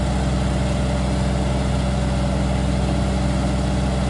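Engine of a hydraulic transmission-line puller running steadily while its empty bullwheels haul in, with a faint steady whine above the low engine drone.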